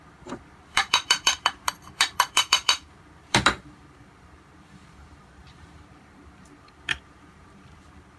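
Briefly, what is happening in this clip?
A metal kitchen knife clicking and scraping against a plate and Oreo cookies as the cream filling is scraped off: scattered sharp clicks.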